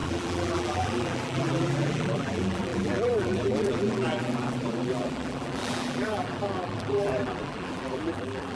Puntigam, Graz, Österreich - People talking at tramway station
People are talking at a snack stand while others are waiting for the tramway. It has been raining a bit, so the the cars driving around are louder than normal.